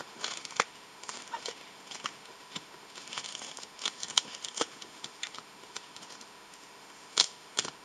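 A plastic hornworm cup and its paper-covered lid being worked open by hand: irregular small clicks, crinkling and tearing, with a sharper snap near the end.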